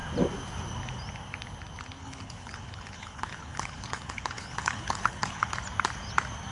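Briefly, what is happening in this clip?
Outdoor course ambience.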